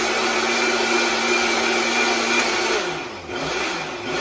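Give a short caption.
Countertop electric blender running at full speed, blending bánh xèo batter.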